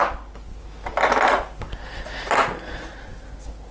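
Hard plastic Play-Doh tentacle tools clattering against each other and the tabletop as they are handled: a click, a short rattle, then one sharper knock about two and a half seconds in.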